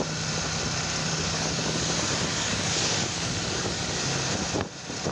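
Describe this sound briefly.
Motorcycle engine running steadily at cruising speed, with wind rushing over the microphone.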